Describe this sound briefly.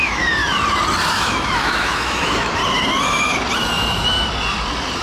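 Radio-controlled cars with brushless electric motors running on a gravel track: motor whine rising and falling with the throttle over tyre and gravel noise.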